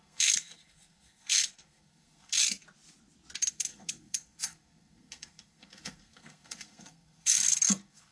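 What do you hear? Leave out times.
Hand ratchet clicking in short irregular runs, with sharp metallic clinks of tools and parts, as bolts are run in on a car engine.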